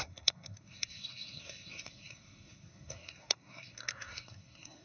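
Spinning reel being cranked to retrieve a cast lure: a faint whir with scattered sharp clicks and ticks, the loudest just after the start and about three and a half seconds in.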